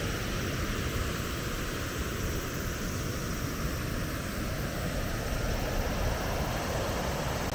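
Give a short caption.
Steady, even rush of water pouring through the opened gates of the Araizeki weir on the Okozu Diversion, opened because the river is running high.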